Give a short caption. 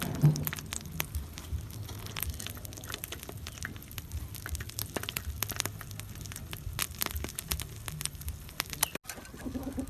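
Beaten egg sizzling and crackling as it cooks in an aluminium drink can over a candle, with a metal spoon stirring it and scraping against the can in many sharp clicks.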